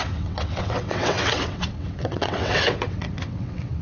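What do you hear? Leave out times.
Scissors cutting through cardstock paper: an irregular run of short snips and crunches as the blades close through the card.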